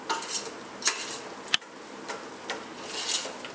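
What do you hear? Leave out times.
A metal spoon stirring a thick, wet masala in a metal pot, scraping and clinking against the pot's sides and bottom in irregular strokes.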